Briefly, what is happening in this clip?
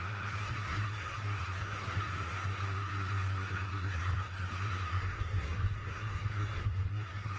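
McLaren 570GT cruising at steady highway speed: an even drone of engine, tyre and wind noise with no change in pace.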